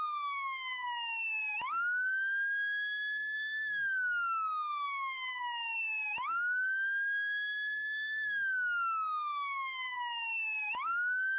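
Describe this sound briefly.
Wail siren of a Brazilian SAMU motorcycle ambulance, in an even, repeating cycle: the pitch jumps up quickly, rises a little further.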